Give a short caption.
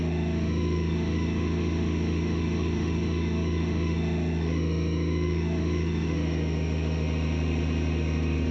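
Pickup truck engine running under load while towing an empty flatbed gooseneck trailer.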